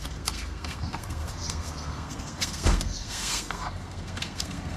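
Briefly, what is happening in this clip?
Street traffic: a car passing.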